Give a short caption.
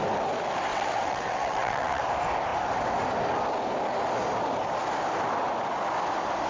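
Loaded freight cars (covered hoppers and tank cars) rolling steadily past close by, their steel wheels rumbling and clattering on the rails, with a high squeal from the wheels on the curving track.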